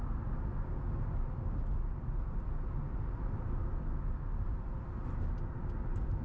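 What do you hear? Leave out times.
Car cruising at about 40 mph: steady road and tyre noise with the engine underneath, heard from inside the car.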